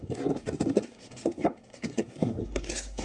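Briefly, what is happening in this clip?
Blue slime being stretched, kneaded and squeezed by hand in a bowl: a continuous, irregular run of sticky crackles and pops.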